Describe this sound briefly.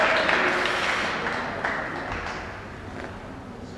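Audience applauding.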